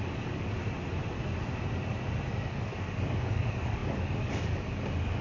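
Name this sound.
car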